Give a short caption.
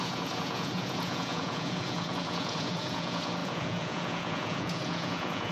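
Coconut oil mill machinery running steadily: a loud, even mechanical din with a low hum underneath.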